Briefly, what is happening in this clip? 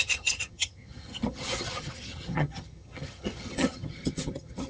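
Metal parts of a small block plane being handled and reassembled: irregular clicks, scrapes and clinks as the blade and lever cap are fitted and a screwdriver works a screw on the plane.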